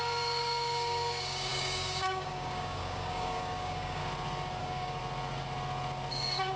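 Several diesel locomotive horns sounding together in long held notes over the low rumble of the running engines. The chord changes about two seconds in, and near the end the rumble drops away and a single horn note carries on.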